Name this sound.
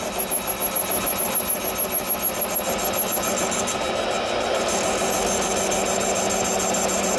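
lathe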